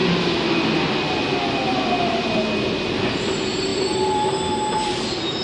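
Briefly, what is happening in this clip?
Rubber-tyred Paris Métro MP05 train running and braking into a station, heard from inside the car.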